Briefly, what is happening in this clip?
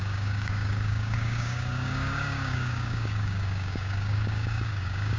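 Rock crawler buggy's engine running on a rock climb, its revs rising and falling a couple of times, heard faint and muffled through a sealed GoPro waterproof case.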